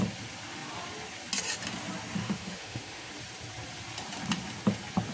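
Metal slotted spatula mixing steamed (dum) cooked rice in a steel pan, with irregular scrapes and clinks against the pan over a steady hiss.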